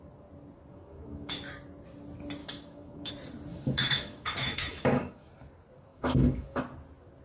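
A metal spoon clinking and tapping against a glass bowl and a small glass spice dish, a string of sharp clinks over the first five seconds. Two louder, duller knocks follow near the end as things are set down on a wooden table.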